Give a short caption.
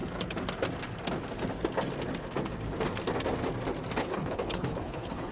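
Hailstones and rain pelting a car's roof and windscreen, heard from inside the cabin: a dense, irregular patter of sharp ticks over the low rumble of the moving car.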